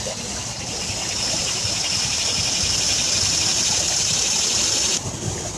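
A shallow creek running over stepping stones, with a high, steady insect buzz over it that builds in during the first second and cuts off suddenly about five seconds in.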